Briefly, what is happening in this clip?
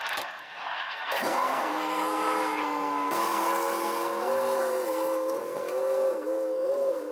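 Pickup truck engine running as it drives, its note rising and falling a few times.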